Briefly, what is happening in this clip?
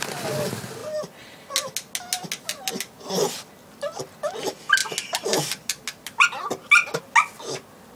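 Staffordshire bull terrier puppy whimpering and crying in short, broken sounds, shut outside and wanting to be let back in, with many small sharp clicks among the cries.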